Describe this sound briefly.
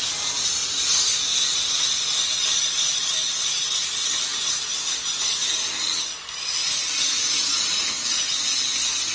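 Angle grinder grinding steel.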